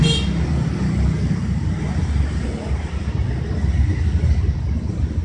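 Steady low rumble of background road traffic, with one brief high-pitched tone about three-quarters of half a second in.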